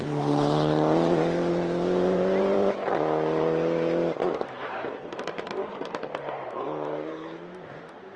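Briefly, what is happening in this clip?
Toyota Celica GT-Four ST185 Group A rally car's turbocharged 2.0-litre four-cylinder engine accelerating hard through the gears.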